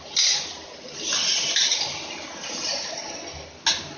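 Metal spatula stirring vegetables in a stainless steel wok: sharp clinks of metal on metal, a couple of them near the end, and a stretch of scraping noise in between.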